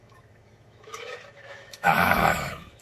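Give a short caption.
A man drinks quietly from a glass jar.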